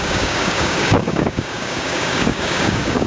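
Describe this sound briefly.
The 2011 Toyota Tundra's 5.7-litre V8 running with the hood open, a steady rumble heard from over the engine bay.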